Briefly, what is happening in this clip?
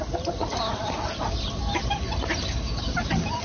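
Sebright bantam chickens clucking now and then.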